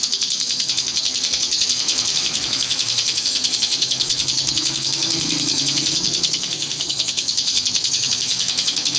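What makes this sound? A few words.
prinia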